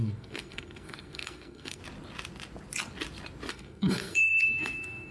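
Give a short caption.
Close-up chewing of a candied green grape (tanghulu).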